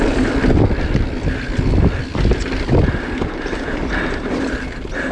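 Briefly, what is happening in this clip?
Marin Mount Vision 8 mountain bike riding down a dirt singletrack: steady tyre rumble with a stream of knocks and rattles from the bike over bumps. Wind buffets the microphone throughout.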